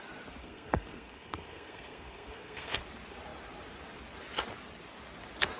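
A few faint, brief scrapes and clicks, spaced a second or so apart: a small knife shaving a wooden stick, mixed with hands handling the camera.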